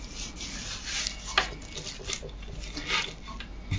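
Gloved hand rubbing dry spice rub into a raw kassler pork neck on a wooden cutting board: faint, irregular rubbing strokes with a few light clicks.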